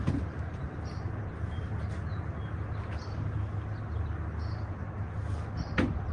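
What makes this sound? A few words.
wooden board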